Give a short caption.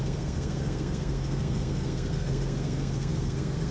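Helicopter in flight, its engine and rotor running with a loud, steady drone.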